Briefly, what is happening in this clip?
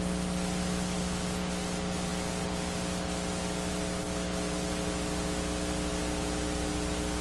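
Steady electrical mains hum, a buzz of several stacked tones, with hiss over it and nothing else to be heard.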